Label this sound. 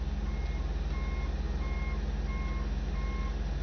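bulldozer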